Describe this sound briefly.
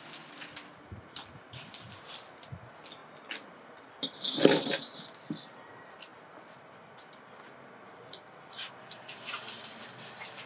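Lumps of charcoal clicking and knocking as they are placed into a clay charcoal stove.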